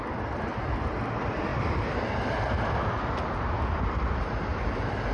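Steady rushing noise of road traffic going by, swelling a little in the middle as a vehicle passes, with wind buffeting the microphone.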